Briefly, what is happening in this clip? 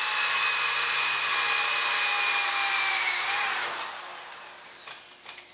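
Handheld electric drill on a portable drill-press arm, drilling upward into an overhead steel beam. The motor runs at steady full speed in two long runs, each winding down in pitch as the trigger is released, with a short knock in the pause between them.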